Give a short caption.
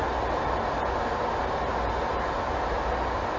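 Steady cockpit noise of a business jet in flight: a continuous rush of airflow over the airframe with engine drone underneath.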